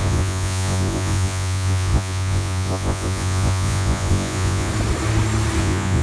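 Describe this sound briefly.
Longtail boat's engine running steadily at speed, a loud low drone, with wind rushing over the microphone.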